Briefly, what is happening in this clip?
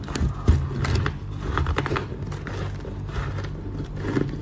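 Soft, snowy ice being bitten and chewed close to the microphone.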